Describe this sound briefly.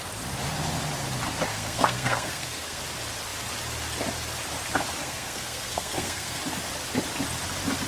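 Off-road Jeep's engine revving up and falling back as it crawls over rocks, over a steady hiss.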